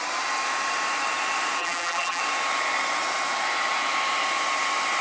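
Handheld hair dryer switching on and running steadily, drying freshly applied ink on a flour-sack towel. Its whine climbs briefly as the motor spins up, then holds one steady pitch over a steady rush of air.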